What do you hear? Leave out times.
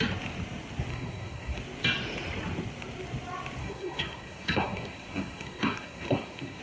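A spatula knocking and scraping against the sides of a stainless steel pot while diced peppers, onions and minced beef are stirred: several sharp knocks at irregular spacing.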